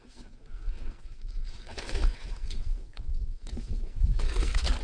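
Hooked largemouth bass thrashing and splashing at the surface beside the boat as it is reeled in, in bursts about two seconds in and again near the end, over a steady low rumble.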